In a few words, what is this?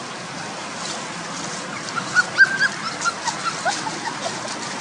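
puppy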